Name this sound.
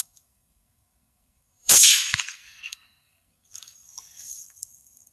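rifle shot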